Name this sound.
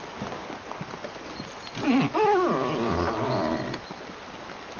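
dog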